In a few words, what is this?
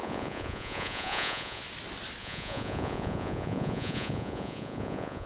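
wind noise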